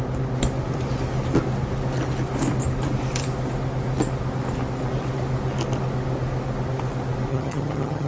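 Metal hardware on a leather bag strap clinking and jangling lightly as the strap is handled, in scattered clicks mostly during the first half, over a steady low hum.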